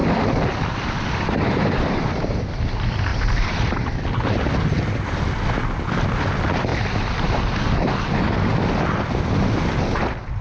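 Wind rushing over a skier's GoPro microphone while skiing downhill, with skis hissing and scraping over packed snow; the rush dips briefly near the end.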